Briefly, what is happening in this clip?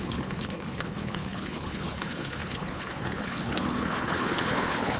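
Road traffic passing a street-side bus stop.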